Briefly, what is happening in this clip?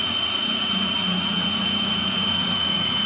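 Cordless drill running at a steady speed as it bores a hole into a metal trailer frame.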